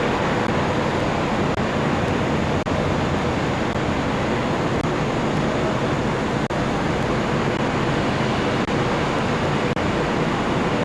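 Steady, even wash of distant city traffic noise heard from high above the streets, with no single vehicle standing out; it drops out for an instant three times.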